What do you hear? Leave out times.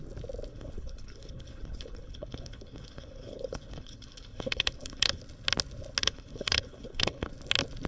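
Underwater sound through a camera's waterproof housing over a coral reef: a steady, muffled low rumble of water with irregular sharp clicks, sometimes several in quick succession.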